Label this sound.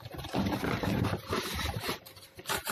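cardboard box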